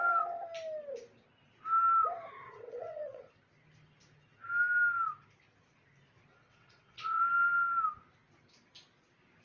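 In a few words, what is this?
dove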